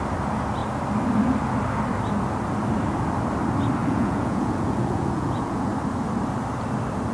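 Steady low rumble of distant traffic. Faint short high peeps come every second or two.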